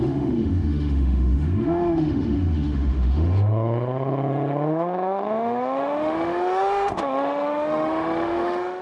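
Race car engine, rumbling low with short revs at first, then accelerating hard with its pitch climbing steadily. About seven seconds in there is a brief dip and click, as at an upshift, and it climbs again until it cuts off abruptly.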